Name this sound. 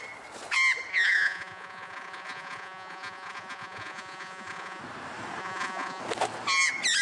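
magpie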